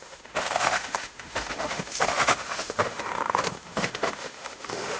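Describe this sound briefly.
Irregular crunching and rustling of someone moving on foot over loose rubble, with clothing rubbing close to the microphone.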